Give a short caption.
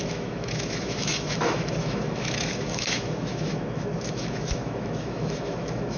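Kitchen knife and gloved hands working over a cutting board: scattered knocks, taps and scrapes as vegetables are handled and an onion is peeled, over a steady low hum.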